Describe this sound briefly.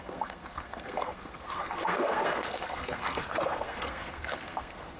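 Water splashing and gurgling: soft, irregular splashes.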